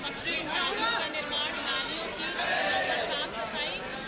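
Speech only: a woman talking into reporters' microphones, with the chatter of other voices around her.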